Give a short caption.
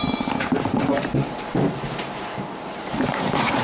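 Knocks, clicks and rubbing as a camera is handled and set down on a wooden table.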